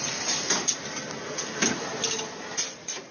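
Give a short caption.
Automatic garment bagging machine at work: short hisses of air and repeated clicks of its mechanism as it wraps shirts in poly film, over a steady hum and the noise of a large hall.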